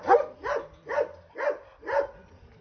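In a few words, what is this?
dog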